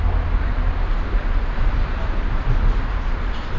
cologne, im sionstal, under bridge
soundmap nrw: social ambiences/ listen to the people in & outdoor topographic field recordings
25 June 2009, ~14:00